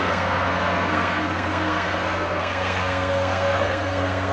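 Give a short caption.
Small petrol-engine vibrating plate compactor running steadily as its plate works over newly laid interlocking concrete paving blocks, bedding them in.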